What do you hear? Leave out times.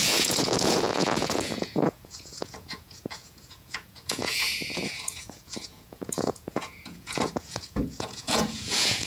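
Clicks, scrapes and rustling from a cable connector being handled and pushed into the rear-panel jacks of a vintage Sony stereo console. The clicks come irregularly.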